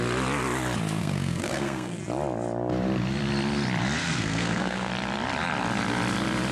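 BHR 300 R motocross bike engine running hard on track, its pitch rising and falling again and again with the throttle.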